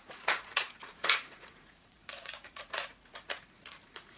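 Small hard-plastic lipless crankbaits and their clear plastic case clicking and clattering as they are handled: a few sharp clicks in the first second and a half, then a run of lighter ticks.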